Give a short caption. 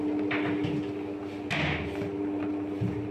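Milk tea boiling in a steel saucepan on an induction cooktop, which hums steadily.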